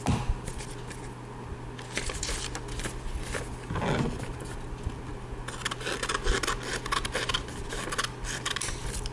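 Scissors cutting a sheet of paper into smaller squares: a run of short snips, with the paper rustling as it is handled. The sharpest clicks come just after the start and shortly before the end.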